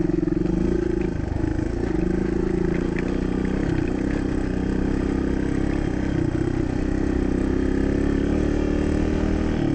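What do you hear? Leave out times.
Suzuki DR200's single-cylinder four-stroke engine running while riding, the revs rising and falling with the throttle.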